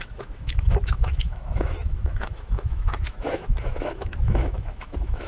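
Close-miked eating sounds from a person eating braised chicken and vegetables with chopsticks: irregular wet clicks of chewing and mouth noises, with several short slurping, sucking bursts as food is drawn into the mouth.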